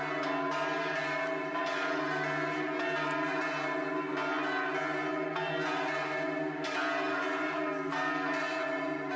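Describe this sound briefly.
Church bells ringing a continuous peal: strokes fall in quick succession while the ringing of earlier strokes holds underneath.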